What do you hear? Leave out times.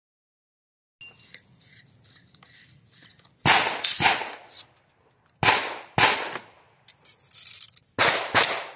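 Metal parts of a Hunt MX4 Tactical semi-automatic shotgun clacking, rattling and scraping as the gun is taken apart on a wooden table. There are a handful of loud, sharp clacks with a brief rattle after each.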